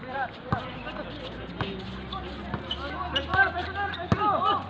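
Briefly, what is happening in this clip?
Basketball bouncing on an outdoor hard court, with many short thuds throughout.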